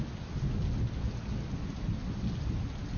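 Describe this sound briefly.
Steady rain with rolling thunder.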